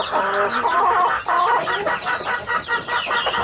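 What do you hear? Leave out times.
A flock of domestic chickens clucking continuously, many short calls overlapping, with a few sharp taps scattered through.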